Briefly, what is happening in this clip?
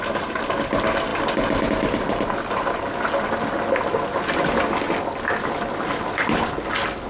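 A large pot of broth boiling with a steady bubbling, while handfuls of shredded white cabbage are tipped in from a plastic bowl with soft rustling and crackling.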